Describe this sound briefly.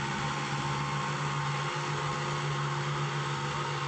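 Farm tractor's diesel engine working under heavy load while towing a loaded sugarcane truck out of soft mud.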